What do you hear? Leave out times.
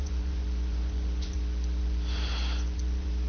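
Scattered clicks of a computer mouse.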